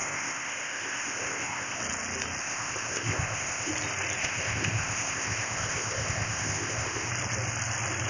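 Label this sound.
simmering stew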